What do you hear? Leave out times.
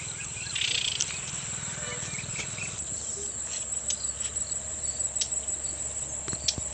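A steady, high-pitched chirring of insects, likely crickets, goes on throughout. Scattered short clicks and light knocks sound over it.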